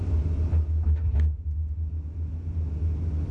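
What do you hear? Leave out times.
Komatsu PC200 excavator's diesel engine running with a steady low rumble.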